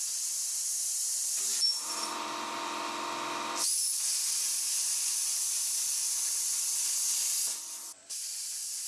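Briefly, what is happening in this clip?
Plasma cutter cutting through steel plate: a loud, steady high hiss in several long passes.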